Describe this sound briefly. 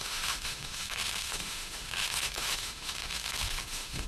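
Plastic bubble wrap crinkling and crackling as it is unwrapped by hand.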